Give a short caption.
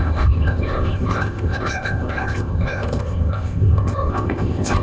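Birds honking in many short, scattered calls over a steady low rumble.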